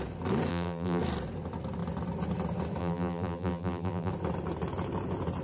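Drag-racing pickup truck's engine blipped three times in quick succession, each rev rising and falling in pitch, then idling steadily.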